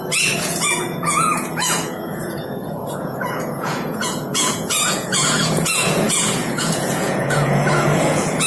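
Newborn puppies squealing, with about ten short, high-pitched squeaks and cries scattered through.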